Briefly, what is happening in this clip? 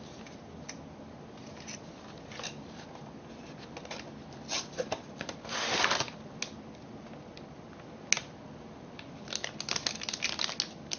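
A small cardboard box being opened by hand.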